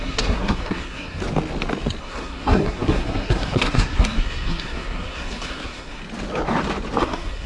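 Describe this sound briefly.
Vitus Mythique 29 VRX mountain bike ridden down rough singletrack. Wind rushes over the microphone and the tyres roll on dirt, with repeated clatters and knocks as the bike rattles over bumps.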